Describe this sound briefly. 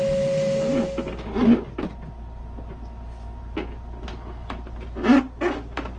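Vacuum cleaner running steadily with a high, even whine, drawing on the air conditioner's condensate drain line to pull water out and test for a clog.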